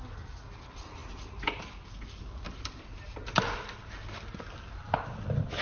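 Irregular clicks and knocks of a gloved hand working on parts behind a car's front grille and bumper. The loudest knock comes a little under three and a half seconds in, and a cluster of knocks follows a couple of seconds later.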